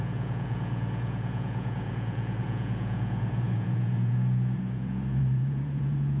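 Avanti West Coast passenger train starting to pull out of the platform, its engines running with a steady low hum that rises slightly in pitch and level about three and a half seconds in.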